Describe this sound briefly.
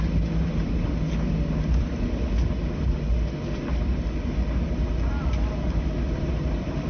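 Cabin noise of a Boeing 737-800 taxiing after landing: a steady low rumble from the idling CFM56 engines and the rolling airframe.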